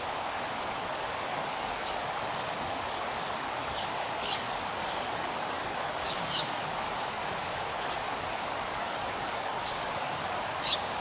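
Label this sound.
outdoor ambience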